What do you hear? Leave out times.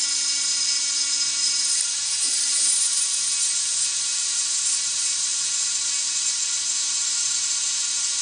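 Dremel-type rotary tool running at high speed with a steady high whine as its small bit routes a groove in wood, driven by a scrap-built CNC. Underneath.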